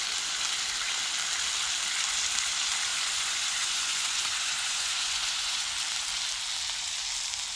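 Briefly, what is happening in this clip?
Rump steak sizzling in a frying pan over a Trangia alcohol stove: a steady hiss of frying fat.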